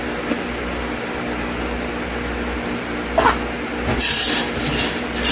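A wooden utensil clicks once against a plate about three seconds in. Then comes scraping and rustling as a tangle of pancit canton noodles is lifted from the plate. A steady low hum runs underneath.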